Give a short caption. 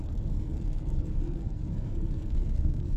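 Steady road noise inside a car at motorway speed: tyres running on a wet road under a low, even engine hum.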